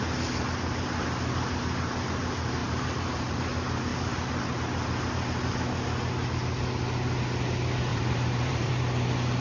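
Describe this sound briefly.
Mercury outboard motor running steadily at speed, a low steady hum under the rush of wind and churning wake water.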